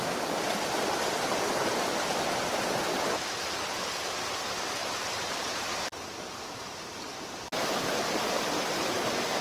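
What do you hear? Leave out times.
Creek water rushing steadily over rocks and a small cascade.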